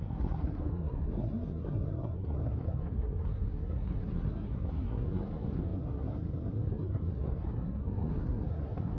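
Steady, loud rumble of airflow buffeting the microphone of a camera mounted on a hang glider in flight.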